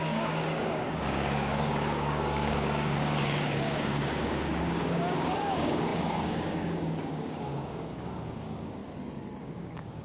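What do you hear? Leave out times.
Tractor diesel engines labouring under full load in a tug-of-war pull, with people shouting over them.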